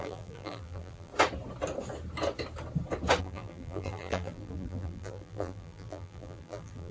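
Scattered faint clicks and taps of hard plastic toy parts being handled and worked loose, as the missile unit of a 1988 GI Joe Rolling Thunder vehicle is pried out, over a low steady hum.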